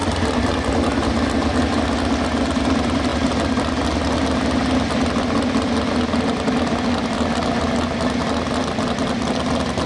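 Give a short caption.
Pro stock 4x4 pulling truck's engine running steadily at idle.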